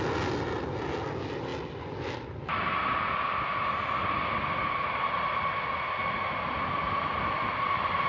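F-16 fighter jet running at full power with its afterburner lit, a loud rushing noise that swells and fades several times. A little under two and a half seconds in it cuts sharply to the steady whine of B-52 bombers' jet engines on the runway: one high, unchanging tone over a low rumble.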